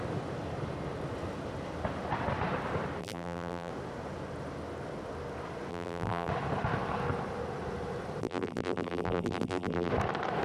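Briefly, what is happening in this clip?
Aerial fireworks, comets and shells bursting.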